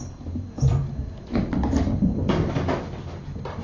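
Kittens at play: a string of irregular knocks, bumps and scuffles, with sharper knocks about a second in and about two and a half seconds in.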